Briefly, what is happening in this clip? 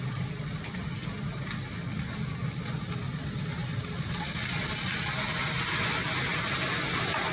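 Meat sizzling in a large hot stainless-steel pot.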